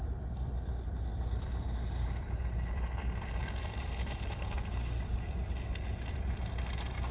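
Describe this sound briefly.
Steady low rumble of an idling vehicle, heard from inside its cabin.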